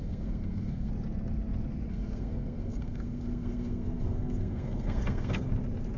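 Jeep Wrangler Rubicon driving on a snowy dirt trail, heard from inside the cabin: the engine running steadily under a low tyre and road rumble, with a few light knocks, the sharpest about five seconds in.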